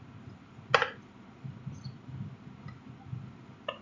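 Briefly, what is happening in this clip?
Wooden spoon stirring a creamy chicken curry in a frying pan, with about ten sharp, irregular clicks and knocks as the spoon strikes the pan.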